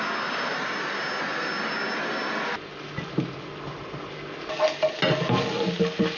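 A vacuum cleaner runs steadily with a high motor whine and cuts off suddenly about two seconds in. Then a spatula scrapes and knocks against a frying pan as food is tipped out onto a plate of rice, with a few sharp utensil clicks.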